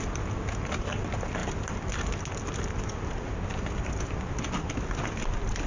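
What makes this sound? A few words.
hooves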